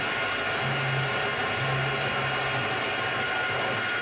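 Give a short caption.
Small CNC milling machine engraving a metal plate with a 1/8 inch center drill. The spindle runs with a steady high whine.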